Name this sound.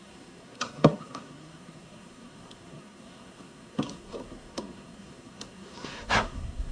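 key cutting machine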